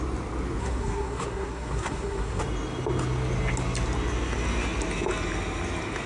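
Close-miked eating sounds of chewing, with two sharp clicks about two seconds apart as wooden chopsticks knock against a ceramic side dish while picking up kimchi.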